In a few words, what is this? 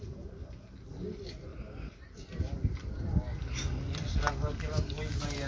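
handling noise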